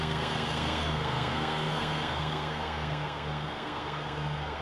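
Semi-truck's diesel engine running steadily as the tractor-trailer drives slowly past, with a low, even throb.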